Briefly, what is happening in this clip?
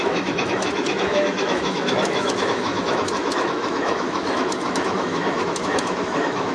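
LGB G-scale model train running.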